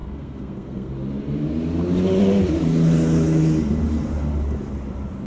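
A motor vehicle passing close by: engine note and road noise swell to a peak about two and a half seconds in and then fade, the pitch dropping as it goes past.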